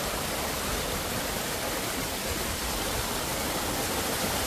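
Water rushing steadily down a flooded rock slot canyon, a shallow stream and small waterfalls making an even, unbroken hiss.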